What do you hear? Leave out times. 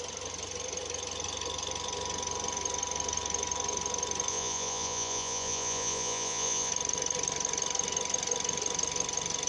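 2008 Suzuki SX4 engine idling steadily, heard up close in the engine bay.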